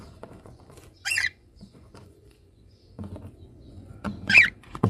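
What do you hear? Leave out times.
A cockatiel scratching and shuffling about in shredded bedding inside a cardboard nest box, digging out a nest: irregular knocks, scrapes and rustles against the cardboard, with a few sharper scratches.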